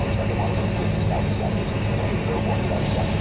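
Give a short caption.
Steady road and engine noise inside a truck's cab while driving on a freeway: an even low drone that does not change.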